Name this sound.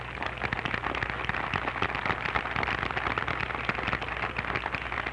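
applause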